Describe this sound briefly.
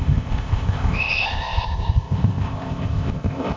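Steam locomotive GWR Castle-class 4-6-0 No. 7029 'Clun Castle' approaching with its train, over wind buffeting the microphone.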